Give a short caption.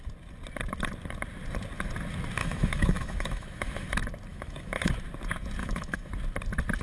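Downhill mountain bike ridden fast over a rocky, loose-gravel trail: tyres crunching over stones under a steady low rumble, with frequent sharp knocks and rattles from the bike as it hits bumps.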